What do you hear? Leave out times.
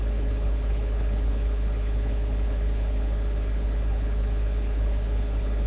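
John Deere 1025R compact tractor's three-cylinder diesel engine running steadily at idle, with a constant low hum.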